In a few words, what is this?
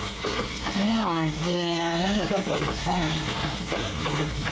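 cat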